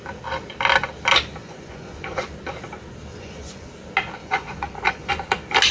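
Light, scattered clicks and taps of small metal screws being handled and set by hand into the pre-drilled holes of a wooden barstool leg. A short cluster about a second in, then a quicker run of clicks in the second half, the loudest just before the end.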